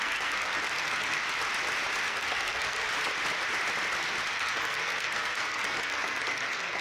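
Audience applauding loudly and steadily: a dense wash of many hands clapping.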